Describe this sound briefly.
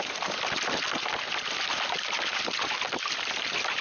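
Lake water splashing and crackling against a plastic kayak's hull and paddle as it is paddled along, a dense, steady crackle with no pauses.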